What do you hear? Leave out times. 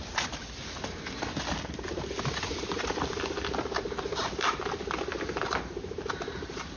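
Guinea pigs pattering and rustling about on a puppy pad among cardboard boxes, with many small clicks and scuffs.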